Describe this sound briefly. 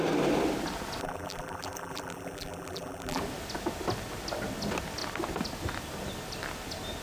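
White rhinoceros feeding at close range: faint ticks and snaps throughout, typical of grass being cropped and chewed.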